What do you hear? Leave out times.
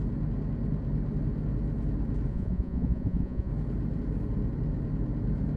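Steady running noise inside the cab of a V/Line VLocity diesel railcar in motion: a low engine and wheel-on-rail rumble, with a few faint clicks.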